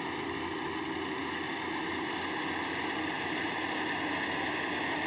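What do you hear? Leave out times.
Compact tracked FMWorld rice combine harvester running steadily with its engine and threshing machinery working as it cuts ripe rice.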